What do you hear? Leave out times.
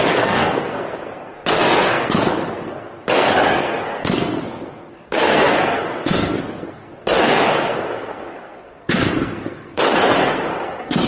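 Category 2 consumer firework cake firing shot after shot.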